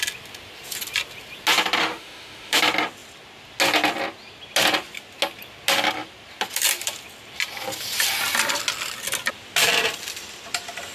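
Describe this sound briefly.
Knife blade cutting and chopping green bamboo poles resting on a rock: a long series of sharp knocks and cracks, singly and in quick runs.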